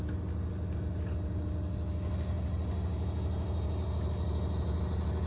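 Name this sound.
ferry engine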